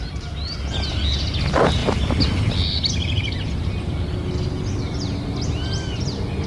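Outdoor ambience: several birds chirping with short rising and falling calls over a steady low rumble, and a single knock about one and a half seconds in.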